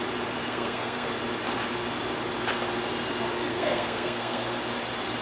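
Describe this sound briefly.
Steady whirring hum and hiss of a CNC gun drill machine running, several steady hum tones under an even hiss.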